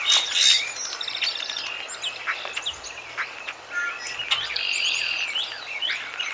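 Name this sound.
birds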